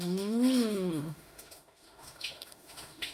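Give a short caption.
Close-up eating sounds: chewing and lip smacking on a sticky rice cake (moron), with the banana-leaf wrapper rustling.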